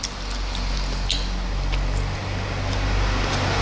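Eating sounds: fingers picking at fried prawns and rice, with soft wet squishing and a few sharp clicks, the loudest about a second in, over a low steady hum.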